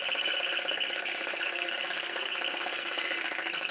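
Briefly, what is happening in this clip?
PM Research Solar Engine No. 3 flame-gulper (vacuum) engine running steadily, drawing its methylated-spirits burner flame into the cylinder.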